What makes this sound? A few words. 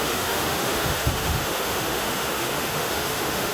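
waterfall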